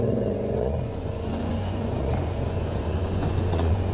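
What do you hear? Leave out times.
Honda Pioneer side-by-side's engine running at low trail speed on a rough dirt track.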